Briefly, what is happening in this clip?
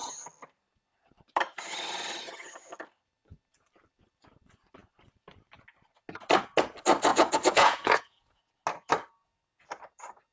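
Cordless impact wrench running in about five short bursts, hammering as it snugs the cab mount bolts, with a few single clicks and clanks in between.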